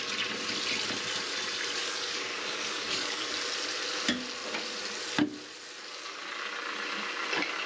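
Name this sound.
sink water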